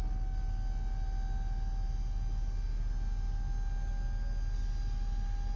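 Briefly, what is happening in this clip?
Work truck's engine and drive heard from inside the cab while driving: a steady low rumble.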